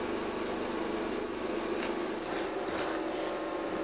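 A steady mechanical hum with one low held tone.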